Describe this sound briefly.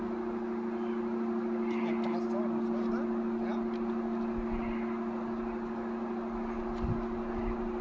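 A steady low two-tone hum, with a few faint scattered clicks.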